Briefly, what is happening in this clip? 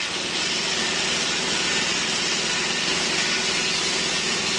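Mobile Dimension portable circular-blade sawmill running at full speed as its carriage cuts along a log: a steady engine drone under the hiss of the blade through the wood.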